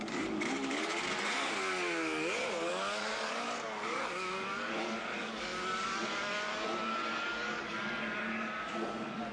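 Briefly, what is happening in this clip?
Motorcycle engines at a sprint start line. The throttle is blipped.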